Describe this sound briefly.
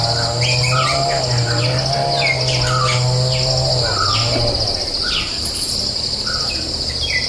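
Tropical forest dawn chorus.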